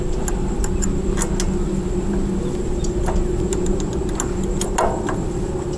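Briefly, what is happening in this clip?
Allen key clicking and scraping against a bolt head as a helmet lock's mounting bolt is turned in and tightened, in scattered small metallic ticks.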